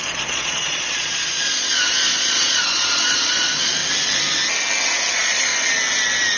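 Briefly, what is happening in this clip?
Hand-held angle grinder with an abrasive disc running against the steel edge of a machete blade: a steady grinding hiss with the motor's whine sinking and rising as the disc is pressed on and eased off.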